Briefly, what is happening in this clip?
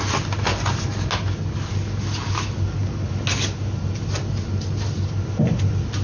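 Hands handling cardboard CD packaging and a printed booklet on crumpled paper: scattered light taps, slides and rustles over a steady low hum, with one louder knock late on.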